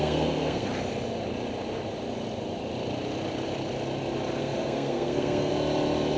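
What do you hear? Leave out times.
ATV (quad bike) engine running under way, its note rising and falling again and again as the throttle is opened and eased off.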